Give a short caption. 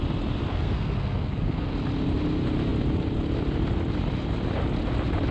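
Honda CBR500 motorcycle's parallel-twin engine running under way, its note climbing in pitch a few times as the bike picks up speed through the gears, with wind rushing over the microphone.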